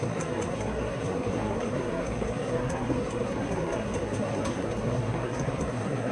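Warner & Swasey 5A saddle-type turret lathe running with its spindle and large chuck turning under power, a steady gear-driven machine noise. A faint light tick repeats a few times a second.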